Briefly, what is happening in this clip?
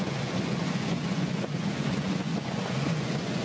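Helicopter engine and rotor running steadily in cruising flight, heard from inside the cabin as a loud, even drone.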